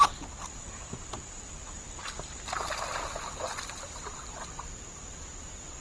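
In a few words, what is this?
fish splash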